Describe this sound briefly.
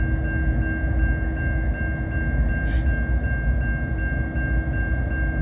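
CN diesel locomotives rumbling at low speed or idle at a road crossing, under the steady ringing tone of the crossing's warning bell. A few brief hisses.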